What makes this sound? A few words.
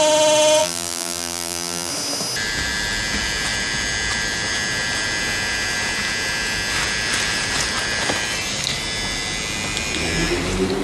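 tattoo machine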